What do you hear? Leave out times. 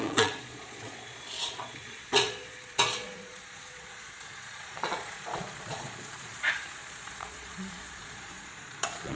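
Onion, tomato and green chillies sizzling in oil in a non-stick kadai while a steel spatula stirs them.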